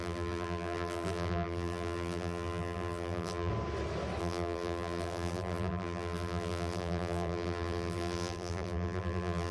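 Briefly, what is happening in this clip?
Case CX160 excavator's diesel engine running steadily under working load, heard from inside the cab, with a whine that shifts as the hydraulics are worked. Occasional knocks and scrapes come from the bucket digging into the soil.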